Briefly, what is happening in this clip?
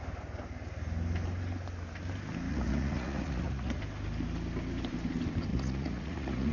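An off-road Jeep's engine working through a rock obstacle, its low note swelling and easing off as the throttle comes on and off.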